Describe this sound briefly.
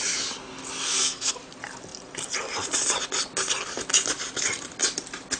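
Close-miked chewing of crispy fried food: an irregular run of small crunches and wet mouth clicks.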